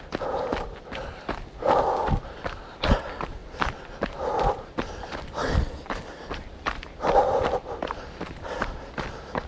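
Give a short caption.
Footsteps of a person jogging on a packed dirt-and-gravel forest trail: a steady, even stride of footfalls.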